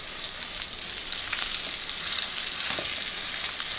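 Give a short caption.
Snook fillets frying in hot avocado oil and butter in a pan.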